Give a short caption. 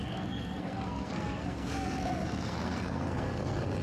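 Modified race car engines idling under scattered voices of people talking and calling out.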